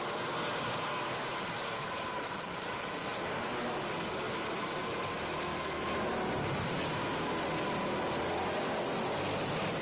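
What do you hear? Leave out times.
Several winged outlaw dirt karts racing together, their small engines making a loud, continuous drone of overlapping engine notes that waver in pitch as they run laps under a covered arena roof.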